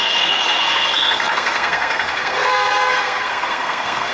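Busy street traffic noise, with a vehicle horn sounding briefly about two and a half seconds in and a higher-pitched tone fading out in the first second.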